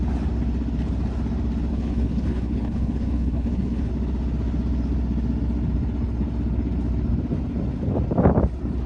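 Alberg 30 sailboat's inboard auxiliary engine running steadily under way, a low even drone, with a brief louder rush of wind or water about eight seconds in.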